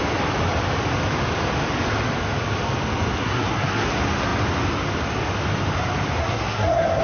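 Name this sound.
subway train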